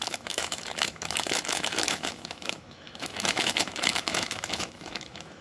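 Packaging crinkling and crackling as board-game pieces are handled and unwrapped, dying away near the end.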